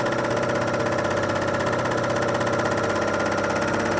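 Serger sewing a wide two-needle cover stitch, running steadily at an even speed as the needles stitch through fabric backed with fusible fleece.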